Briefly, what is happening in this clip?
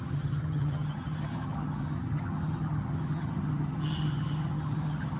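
Steady high-pitched chirring of insects.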